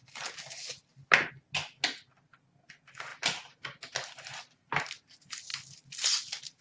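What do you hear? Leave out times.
Foil trading-card packs being handled, torn open and crinkled by hand, in irregular bursts of rustling and tearing.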